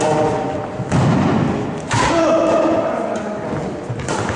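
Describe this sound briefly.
Badminton rackets striking a shuttlecock during doubles play, a series of sharp hits echoing around a large sports hall, with players' voices between them.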